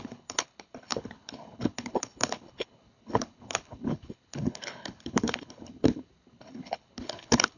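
Handling noise: irregular soft clicks, taps and rubs of fingers on the phone and on the clear acrylic tarantula enclosure, with short pauses.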